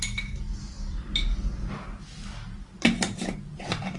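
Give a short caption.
Kitchen handling sounds: a string of irregular knocks and clinks as a plastic colander and bowl are moved about.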